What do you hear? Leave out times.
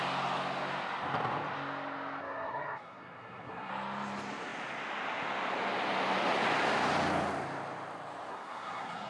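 Bentley Continental GT Speed's twin-turbo V8 (plug-in hybrid) driving by in several cut-together passes. Each pass swells as the car nears and fades as it goes, with the engine note steady in between, and the shots change abruptly.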